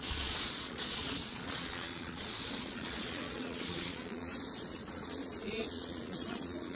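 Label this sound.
steam locomotive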